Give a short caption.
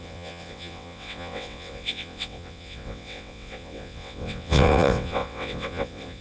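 Underwater sound of a spearfishing dive.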